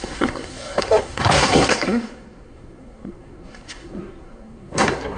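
Crashing, breaking sounds: a clatter of knocks and cracks in the first two seconds, a quiet stretch, then another sharp crash near the end.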